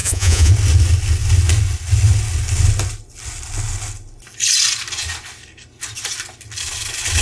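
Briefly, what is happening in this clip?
Protective plastic film being peeled off a 3D printer's acrylic visor.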